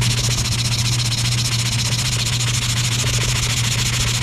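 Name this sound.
orbital sander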